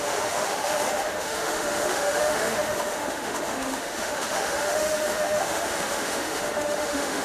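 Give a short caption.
City bus's diesel engine and drivetrain heard from inside the cabin, its pitch rising and falling several times as the bus accelerates and eases off, over steady road noise from tyres on a wet road.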